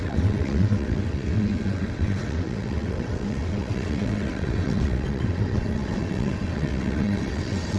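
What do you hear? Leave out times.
Freight train tank cars rolling past: a steady rumble of steel wheels on the rails with a constant low hum.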